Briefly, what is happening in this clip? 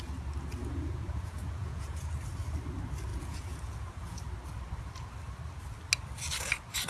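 Knife blade scraped along a ferrocerium fire steel in rasping strokes.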